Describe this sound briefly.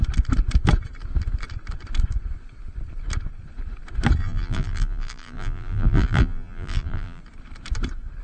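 Mountain bike clattering and rattling down a rough dirt trail, with wind rumble on the camera microphone and several sharp knocks as the bike hits bumps.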